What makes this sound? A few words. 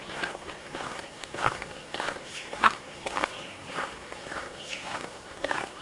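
footsteps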